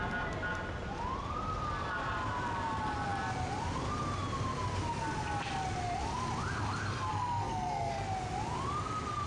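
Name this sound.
siren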